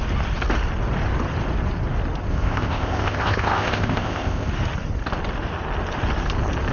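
Mountain bike riding fast down a dirt trail: steady tyre and trail noise with the bike rattling over the ground, a heavy low rumble of wind and a few short knocks from bumps.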